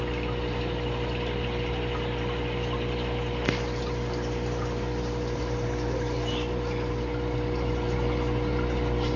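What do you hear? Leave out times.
Aquarium sponge filter bubbling steadily as air streams up its lift tube, over a constant hum.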